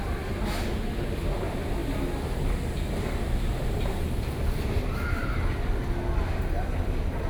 Walking into the station
Sony PCM D50+ Soundman OKM II
Taipei City, Taiwan, 27 April 2014, ~13:00